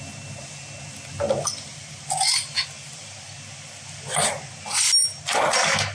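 Steel tool and metal parts on an injector test bench clinking as they are handled: a string of six or seven short clinks, the loudest near the middle and near the end, a couple of them ringing briefly.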